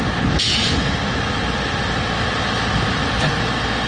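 Backhoe loader's diesel engine running steadily. About half a second in, a brief sharp high-pitched noise stands out above it, with a fainter one a few seconds later.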